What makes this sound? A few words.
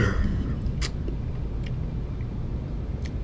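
burp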